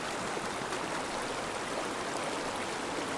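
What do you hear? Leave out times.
Small mountain stream running over rocks: a steady sound of flowing water.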